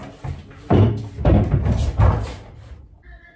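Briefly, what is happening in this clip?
A fridge door handled and a foil-wrapped dish put inside: a series of knocks and thumps.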